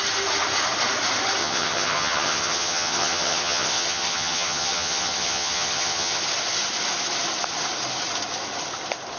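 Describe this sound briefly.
Beaver Valley Traction electric trolley snow sweeper running along the track, its rotating brooms throwing snow off the rails with a steady rushing hiss over a low motor hum.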